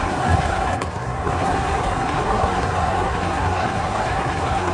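Pickup truck engine idling steadily: a continuous low rumble with a faint steady whine over it.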